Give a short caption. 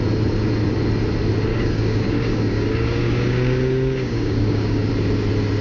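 Minarelli two-stroke scooter engine running on the road at part throttle, its note shifting up and down several times as the throttle changes, with a high-pitched rattling, ticking ping at times: spark knock (detonation).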